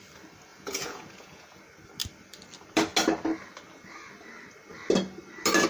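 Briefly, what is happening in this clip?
A metal utensil knocking and scraping against a metal pan while chicken in sauce is stirred: irregular sharp clinks spread through.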